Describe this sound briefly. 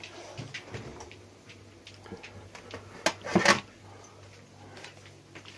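Refrigerator being opened and its shelves and drawers handled: scattered clicks and knocks.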